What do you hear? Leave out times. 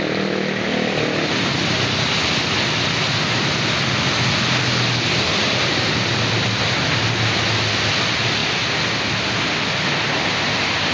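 Steady hiss of rain and of tyres on a wet road, with vehicles passing through the spray.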